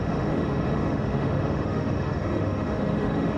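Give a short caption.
Helicopter cabin noise in flight: a loud, steady drone of engine and rotor, with a few thin high whines running through it.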